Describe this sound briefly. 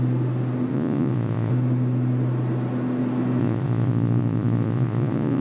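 Twin PT6A turboprops and propellers of a Beechcraft Super King Air 200 droning steadily, heard from inside the cockpit.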